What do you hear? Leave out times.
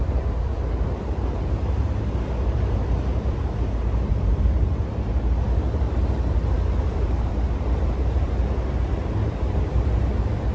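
A passenger boat under way: a steady low engine rumble under the loud rush of churning wake water and wind.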